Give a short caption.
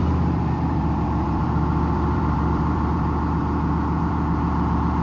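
Turbocharged LS-swapped V8 in a K5 Blazer running steadily on a chassis dyno.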